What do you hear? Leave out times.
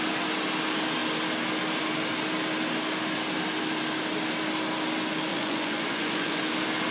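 A fan-driven blower running steadily.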